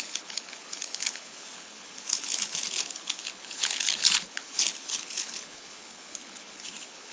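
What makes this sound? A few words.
plastic bag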